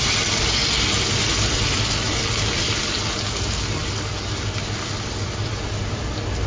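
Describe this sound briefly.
Food sizzling steadily in hot oil in a pan, with a few light knocks as it is stirred.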